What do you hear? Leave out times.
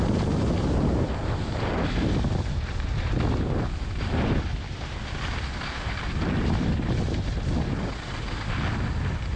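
Wind rushing over the microphone of a moving skier's camera, mixed with skis sliding and scraping over groomed snow.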